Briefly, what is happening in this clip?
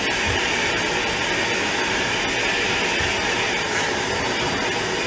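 Vacuum cleaner running steadily, a constant whooshing hiss.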